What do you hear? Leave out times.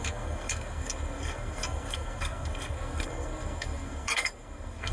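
Metal clinks and knocks as steel pressing tools, long bolts with pipe sleeves, are unscrewed and lifted off a cylinder block.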